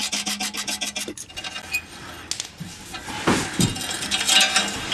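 Ratchet wrench clicking rapidly as it turns out the 1/2-inch bolt of a Harley-Davidson Touring exhaust crossover-pipe hanger, then metal parts clinking and rattling over the last two seconds.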